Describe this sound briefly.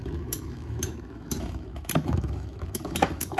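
Three Metal Fight Beyblades spinning in a clear plastic stadium: a steady whirr runs under many sharp, irregular clicks as their metal wheels collide.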